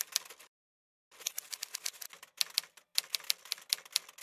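Typewriter keys clacking in quick runs of strikes, with a pause of about half a second about a second in.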